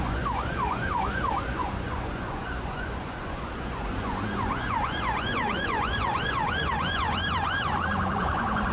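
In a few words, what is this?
siren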